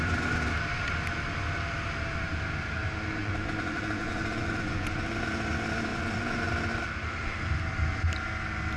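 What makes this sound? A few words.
motorcycle engine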